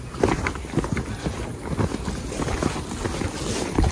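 Footsteps of people walking on a dirt forest trail scattered with dry leaves: irregular, fairly quiet steps and scuffs.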